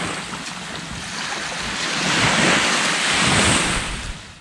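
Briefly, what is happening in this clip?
Wind rushing across the microphone over small waves washing onto a sandy beach.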